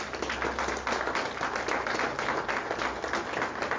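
Audience applauding: many hands clapping at once, growing louder about a second in.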